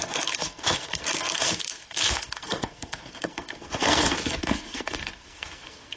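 Foil-wrapped trading card packs crinkling and rustling as they are shaken out of a cardboard retail blaster box onto a table, with tearing and tapping sounds. The handling dies down near the end.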